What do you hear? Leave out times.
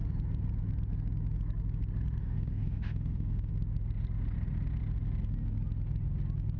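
Demolition derby minivan's engine running steadily, heard from inside the stripped cab, with voices shouting over it at times.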